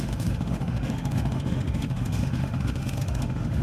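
Steady, loud low rumble of a pickup truck's engine running, with faint crowd chatter.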